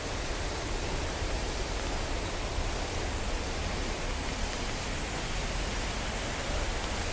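Steady rush of a waterfall and the rocky river below it, an even wash of water noise with no breaks and a low rumble underneath.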